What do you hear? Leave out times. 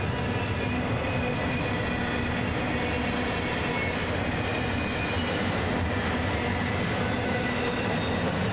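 Double-stack intermodal freight train's well cars rolling past: steel wheels running on the rails in a steady, loud noise, with faint high-pitched squeals from the wheels.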